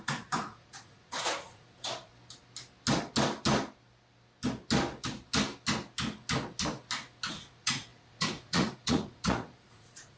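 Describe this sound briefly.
Hammer tapping along the edge of thin sheet metal laid on a wooden table, folding the edge down to form a seam.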